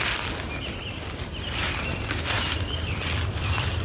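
Soft rustling of dry leaf litter and poncho fabric as someone moves about and handles the tarp on the forest floor, with one sharp click about half a second in.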